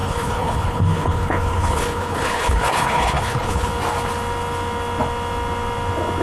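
Steady electrical hum, with a few soft knocks as a cardboard box is handled.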